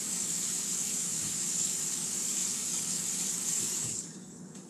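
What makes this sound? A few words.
water tap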